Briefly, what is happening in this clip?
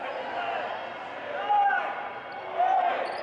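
Dodgeballs hitting and bouncing on a hardwood gym floor.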